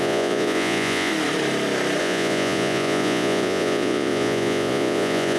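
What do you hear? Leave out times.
A 2023 GasGas EC350F's freshly rebuilt 350 cc single-cylinder four-stroke engine running on the stand.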